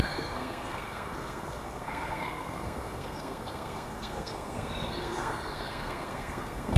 Soundscapes > Nature
20251203 baloo pardal car
baloo, car, pardal